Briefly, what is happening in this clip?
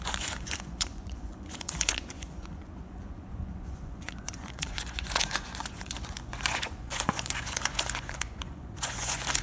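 Thin plastic cookie wrappers crinkling and rustling as wrapped cookies are handled and shuffled about in a tin, in irregular bursts.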